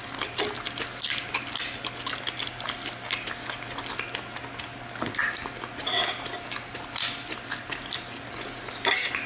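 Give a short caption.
Steel fork and table knife clinking and scraping against a ceramic bowl while cutting roast chicken, mixed with close-up chewing. Scattered sharp clinks come at irregular moments.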